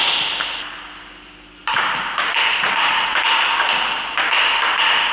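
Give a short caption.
Table tennis rally.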